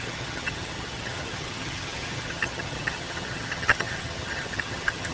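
Feral pigeon pecking bread crumbs off a windowsill: faint, irregular taps of its beak on the ledge, one louder tap about three and a half seconds in.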